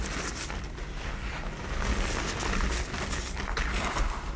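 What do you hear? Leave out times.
Hands scooping and crushing soft reformed gym chalk in a bed of loose chalk dust: a steady soft crunching and crumbling as pieces break and fall through the fingers.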